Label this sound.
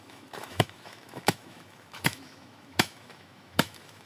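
knife chopping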